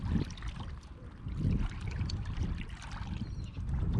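Wind gusting on the microphone in a low rumble that rises and falls, over water sloshing at the shoreline, with scattered small clicks and splashes.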